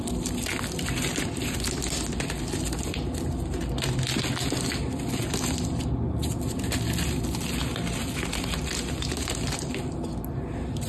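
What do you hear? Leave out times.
Black reformed gym chalk chunks crumbled and crushed between the fingers into a dusty pile. The crunching goes on without a break, with many small sharp snaps scattered through it.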